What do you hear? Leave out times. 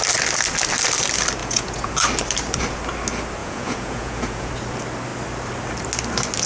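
Maltesers candy wrapper crinkling as it is handled. The crinkling comes in two bouts.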